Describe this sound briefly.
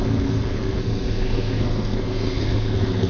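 Car engine hum and cabin rumble heard from inside the car.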